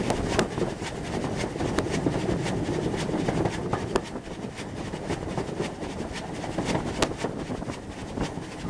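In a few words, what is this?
steam locomotive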